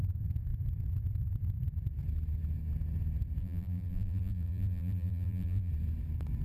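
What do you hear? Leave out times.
Light biplane's piston engine droning steadily in flight, heard from on board along with the rush of air.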